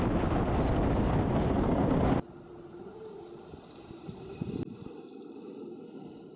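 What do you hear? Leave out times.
Roar of a wooden roller coaster train running on its track, heard from a rider's seat with wind rushing over the microphone.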